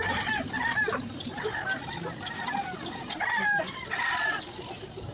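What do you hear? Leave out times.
Chickens calling: several crowing and clucking calls one after another.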